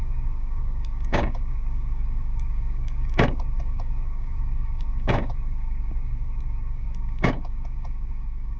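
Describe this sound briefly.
Skoda Superb's engine idling, heard from inside the cabin as a steady low hum.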